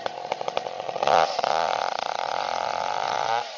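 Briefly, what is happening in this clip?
Large two-stroke chainsaw ripping lengthwise along a log.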